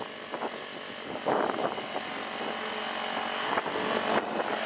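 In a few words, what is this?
lawn mower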